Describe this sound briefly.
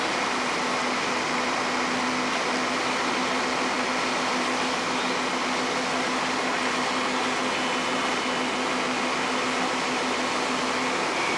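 Fire truck's diesel engine and water pump running steadily at raised revs to feed the hose lines: a constant loud drone with a steady hum.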